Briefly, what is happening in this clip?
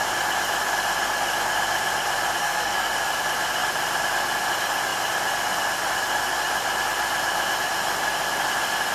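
A steady mechanical hum with a constant high whine over a hiss, unchanging throughout.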